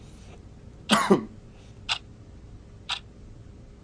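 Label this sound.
clock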